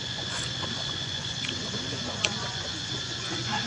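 Soft mouth sounds of ripe mango being bitten and eaten: a few short wet clicks and smacks, about a second apart, over a steady faint high insect drone.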